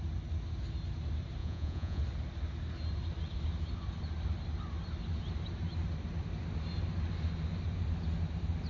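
A steady low rumble with birds chirping a few times over it, a quick run of short falling chirps near the end.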